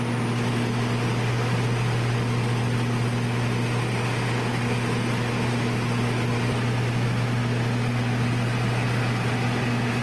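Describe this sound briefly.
Cabin drone of a light aircraft's propeller engines in cruise: a loud, steady, deep hum, with a fainter higher tone above it that comes and goes.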